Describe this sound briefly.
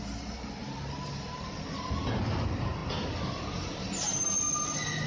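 Biomass grinding shredder running, shredding straw bales.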